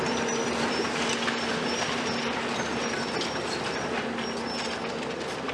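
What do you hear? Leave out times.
Demolition excavators running, a Volvo EC250 and a CAT 374F.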